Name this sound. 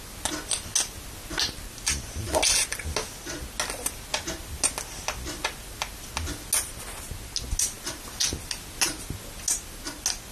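clicking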